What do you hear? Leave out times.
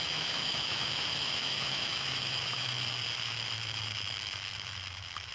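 Kawasaki ZR-7S motorcycle, its air-cooled inline-four engine running under heavy wind and road noise at speed.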